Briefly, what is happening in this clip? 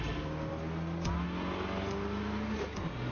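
Turbocharged air-cooled VW flat-four boxer engine in a Volkswagen TL accelerating hard, heard from inside the cabin.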